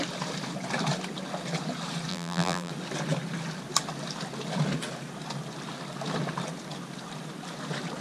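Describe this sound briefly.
Small waves lapping and trickling against a bass boat's hull.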